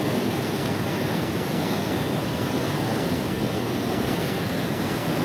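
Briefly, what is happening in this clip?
Swollen, fast-flowing floodwater rushing and churning below a river sluice.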